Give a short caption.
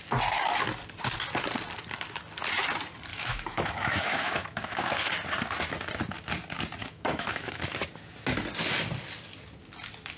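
Foil wrappers of Panini Mosaic football card packs crinkling in irregular bursts as the packs are handled and torn open.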